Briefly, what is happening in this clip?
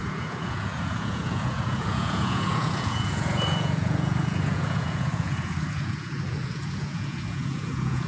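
Steady drone of road traffic: vehicle engines and tyres running on a nearby road.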